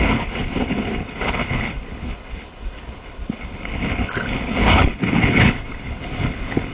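Water splashing and handling noise as a brown trout is brought in from the net, held and released, with a sharp thump about five seconds in, the loudest moment.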